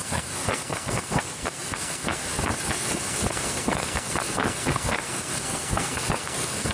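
Wind buffeting the microphone in quick, irregular thumps over a steady rush of wind and water.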